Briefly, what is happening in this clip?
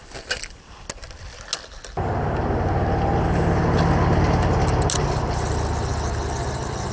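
A few light clicks.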